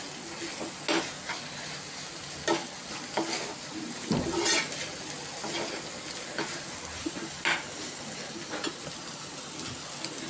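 Makhana veg keema sizzling gently in a frying pan while a steel spoon stirs it, with several sharp clinks and scrapes of the spoon against the pan, the loudest about a second in and about seven seconds in.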